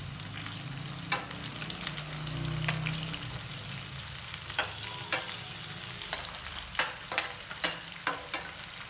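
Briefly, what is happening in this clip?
Sliced onions and green chillies sizzling steadily in hot oil in a stainless-steel kadai, with sharp clicks and clinks from a steel ladle knocking and scraping against the pan as they are stirred, most of them in the first two-thirds.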